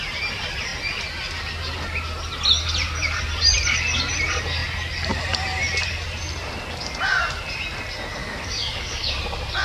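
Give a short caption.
Small birds chirping and calling on and off, short high notes in quick runs, over a low steady rumble.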